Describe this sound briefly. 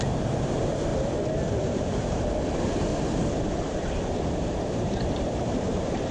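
Ocean surf washing and surging against a rock ledge, mixed with wind rumbling on the microphone: a steady, loud rush with no break.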